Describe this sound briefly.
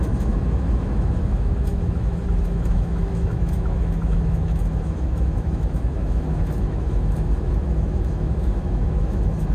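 Airbus A320 cabin noise from a forward window seat.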